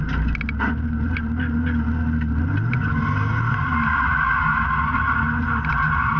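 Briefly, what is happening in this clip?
Lexus GS300 drift car's engine revving up and down under hard driving, heard from inside the stripped, caged cabin.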